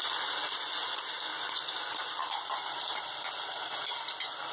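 Wet ground onion, tomato, ginger and garlic paste sizzling in hot mustard oil in a kadhai, a steady hiss with many small crackles and spatters as the water in the paste hits the oil.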